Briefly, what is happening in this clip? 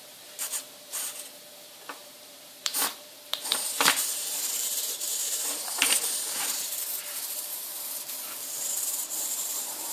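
Micro hobby servo motors whirring as a servo tester drives them.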